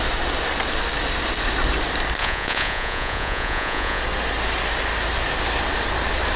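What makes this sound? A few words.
firework fountain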